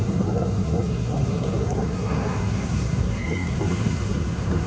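Car driving, heard from inside the cabin: a steady low engine and road rumble with a constant low hum.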